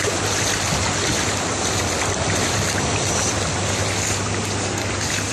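Small waves washing in and out over the shallows at the water's edge, a steady hiss.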